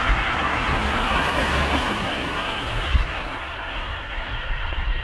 Sound effects > Vehicles
Car00058368CarSinglePassing
field-recording, automobile, rainy, drive, vehicle, car